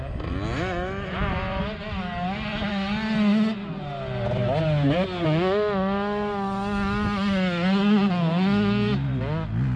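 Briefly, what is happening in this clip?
Motocross dirt bike engines revving on the track, the pitch climbing and dropping again and again as the riders work the throttle through jumps and corners, at times with more than one bike heard at once.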